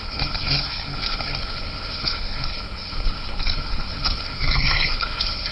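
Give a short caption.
Mourning dove pecking at seeds on a wooden platform feeder: irregular light clicks and taps throughout.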